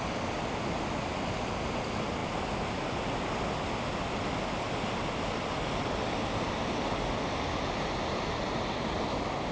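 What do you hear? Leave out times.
White water of a boulder-strewn mountain stream rushing over rocks and small cascades.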